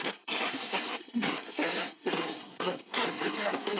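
A large plastic bag rustling and scraping as it is pushed down into a plastic recycling bin, in short irregular spells of crinkling with brief pauses between them.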